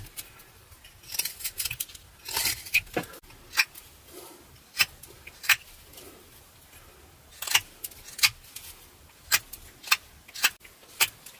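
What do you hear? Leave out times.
Northbay Forge carving knife slicing shavings from a butternut block.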